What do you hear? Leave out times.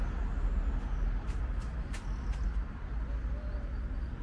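Road traffic on a city street.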